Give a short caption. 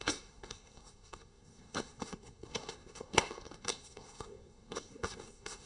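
Cardboard baseball cards being thumbed off a hand-held stack one at a time and set down on a stone countertop.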